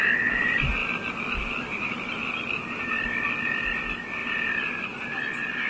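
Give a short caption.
A steady, high-pitched chorus of frog croaks.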